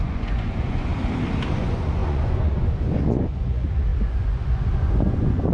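Wind rushing and buffeting over the microphone of a camera on a moving bicycle, a steady low rumble, with street traffic noise mixed in.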